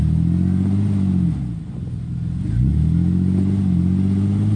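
A Jeep Wrangler's engine revving under load as it crawls up a rock ledge. It revs up and holds, drops off about one and a half seconds in, then revs up again and holds.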